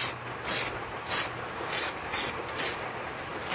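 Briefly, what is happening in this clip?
Aerosol can of weld-through copper primer spraying in short hissing bursts: about nine quick squirts, the last a little longer.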